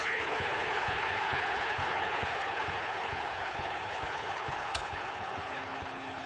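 Goal celebration in a football stadium: a shout rising just after the ball goes in, then sustained cheering and shouting that slowly fades.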